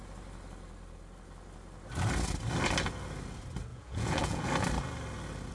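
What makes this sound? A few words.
car engine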